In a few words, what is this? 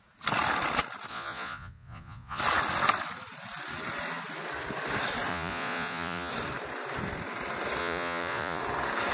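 leaf blower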